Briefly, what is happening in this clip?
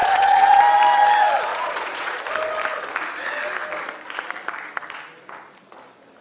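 Audience applause starting suddenly.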